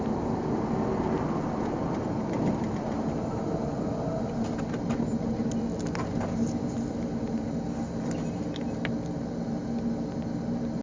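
Steady road and engine noise inside a moving vehicle's cabin on a highway, with light rattling and a few faint clicks in the middle. It cuts off abruptly near the end to a much quieter hum.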